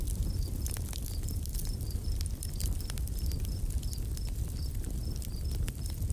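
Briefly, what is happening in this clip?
Nature ambience: scattered pattering ticks like rain drops over a steady low rumble, with an insect such as a cricket chirping in an even, repeating rhythm.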